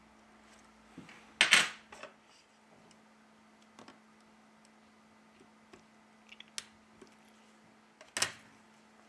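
Metal tool and small phone parts clicking and clacking against the phone's frame during reassembly: two louder clacks about one and a half seconds in and near the end, with a few light ticks between. A faint steady hum runs underneath.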